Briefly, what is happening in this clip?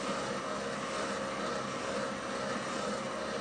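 Haas TM-1 CNC mill running steadily, its spindle whining as an end mill cuts aluminum under flood coolant.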